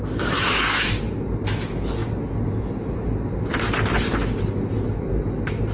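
Freshly sharpened knife edge slicing through a sheet of paper in a few swishing cuts. The first cut is the longest and loudest, and another begins right at the end.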